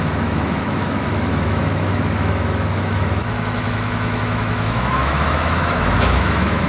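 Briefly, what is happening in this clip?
Heavy truck engine running steadily.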